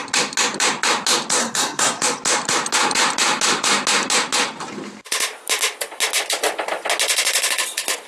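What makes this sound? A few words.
hammer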